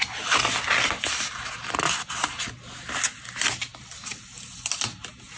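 Paper stickers being peeled by hand off a sticker sheet: short tearing, crackling rustles that come in bursts every second or so.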